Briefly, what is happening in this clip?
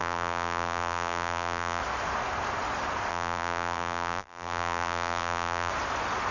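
A small stream's water running over stones and snagged branches, a steady rushing. It is broken by four brief, sudden gaps.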